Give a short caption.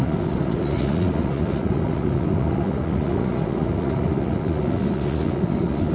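Steady running noise inside a double-decker Green car of a JR East Tokaido Line local train travelling between stations: a continuous low rumble of the wheels on the rails that holds even throughout.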